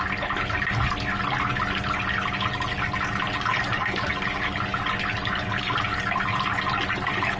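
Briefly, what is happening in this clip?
Water trickling and crackling in home-brewing equipment, over a steady electrical hum.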